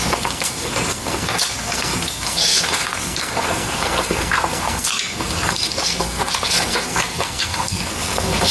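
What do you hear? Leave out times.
Close-miked chewing of grilled chicken: a continuous wet crackle of small mouth clicks and smacks, mixed with the rustle of plastic-gloved hands tearing the meat apart.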